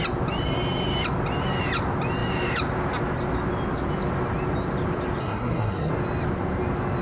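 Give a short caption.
Peregrine falcon calls at the nest.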